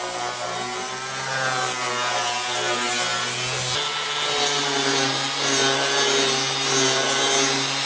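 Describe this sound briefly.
Electric angle grinder with a soft flap disc, sanding cured epoxy squeeze-out off a fibreglassed wooden hull. It makes a steady motor whine under a grinding rasp, and the pitch wavers slightly as the disc bears on the surface.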